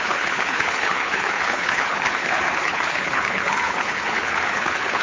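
Church congregation applauding: dense, steady clapping.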